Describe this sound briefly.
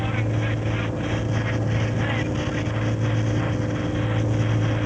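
Helicopter engine and rotor noise heard from inside the cabin: a steady drone with a constant low hum that does not change pitch.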